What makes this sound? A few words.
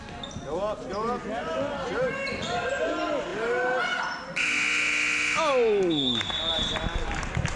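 scoreboard horn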